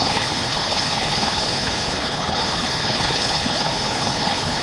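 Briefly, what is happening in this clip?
Airbus H135 P3 helicopter running on the ground with its main rotor turning: the steady, high whine of its twin Pratt & Whitney PW206B3 turboshaft engines over the rotor's whir.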